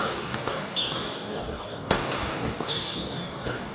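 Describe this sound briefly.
Badminton rally.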